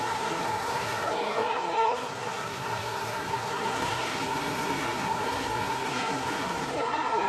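Cab of an EMD GT46PACe (WDP4B) diesel-electric locomotive with a 16-cylinder 710 engine, running at speed with a steady whine over engine and wheel noise. The horn sounds in two short blasts, about one and a half seconds in and again near the end.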